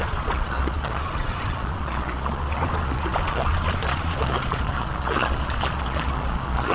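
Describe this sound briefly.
A hooked traíra (trahira) thrashing and splashing at the water's surface as it is played in to the bank.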